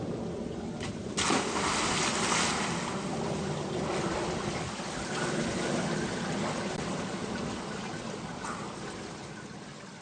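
A person jumping into a swimming pool: a sharp splash about one and a half seconds in, then steady splashing and sloshing of pool water as he swims, fading out near the end.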